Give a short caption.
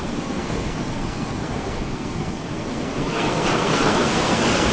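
Ocean surf breaking and washing on a beach, a steady rush with wind on the microphone.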